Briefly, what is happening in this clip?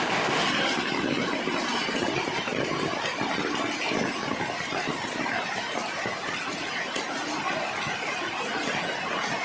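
Steady rain falling on golden pothos leaves, an even hiss of many small drops.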